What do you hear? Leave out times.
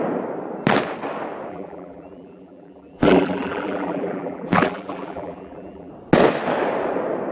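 A 500-gram consumer firework cake firing shot after shot.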